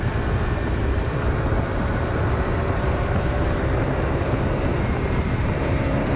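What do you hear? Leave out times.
PGO Tigra 150 scooter's single-cylinder engine running at cruising speed, heard from the rider's seat under heavy wind noise on the microphone. Its pitch wavers up and down a little as the throttle changes.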